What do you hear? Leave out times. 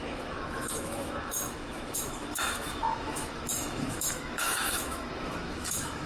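A steel spoon stirring boiled sweet corn and chopped vegetables in a stainless steel bowl, clinking and scraping against the bowl's side at irregular intervals. A few clinks stand out louder than the rest.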